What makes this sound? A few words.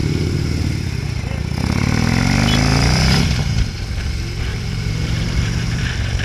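motorcycle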